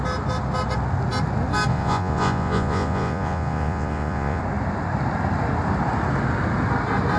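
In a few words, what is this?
car horn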